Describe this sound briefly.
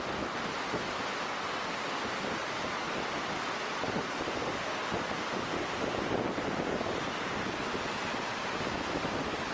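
Loud, steady rush of white water pouring over the stepped face of a river weir and churning in the standing waves below it.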